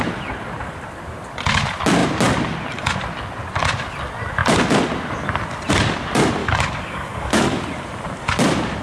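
Aerial firework shells bursting in a rapid barrage, a dozen or more booms at irregular intervals with a low rumbling echo between them.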